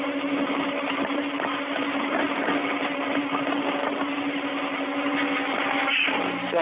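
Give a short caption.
Space-to-ground radio channel left open: a steady hiss and a low hum, with a few faint clicks.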